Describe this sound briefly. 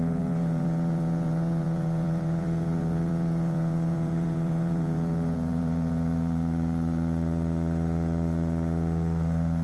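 Turboprop airliner's propellers and engines heard from inside the cabin.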